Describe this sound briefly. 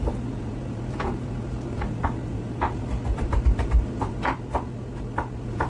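Kitchen knife knocking on a wooden cutting board while cutting broccoli.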